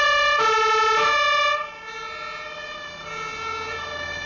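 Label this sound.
fire engine siren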